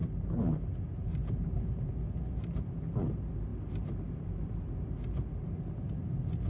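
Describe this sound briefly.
Steady low road and engine rumble heard inside a car's cabin driving on a snow-covered highway, with scattered short clicks as the windshield wipers sweep over the icy glass.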